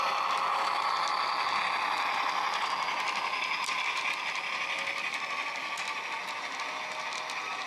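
Model Dapol Class 68 locomotive's DCC sound decoder playing a JMC Class 68 diesel engine sound through a pair of megabass speakers, steadily getting quieter as the locomotive moves away. Light clicks from the trailing wagons' wheels on the track.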